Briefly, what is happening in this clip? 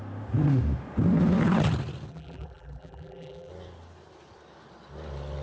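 Heavy truck's diesel engine running, its note breaking off and picking up again several times.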